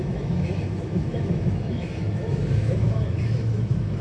ATM Wells Fargo Emeryville
ATM Wells Fargo
Emeryville, CA, USA, 18 November 2010